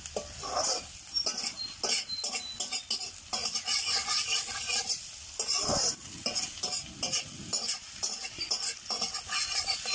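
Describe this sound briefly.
Chicken pieces sizzling as they fry in a black iron kadai, with a spatula scraping and clacking against the pan as they are stirred.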